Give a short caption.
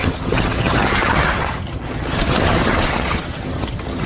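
Someone moving on skis through deep snow: irregular crunching and swishing steps, with a couple of sharp knocks.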